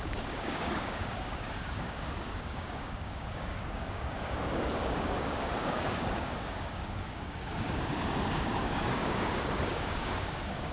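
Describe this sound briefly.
Waves washing onto a sandy beach.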